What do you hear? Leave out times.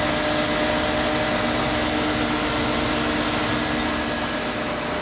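Mobile truck crane's diesel engine running steadily while lifting a load, with whining tones over it that change pitch now and then.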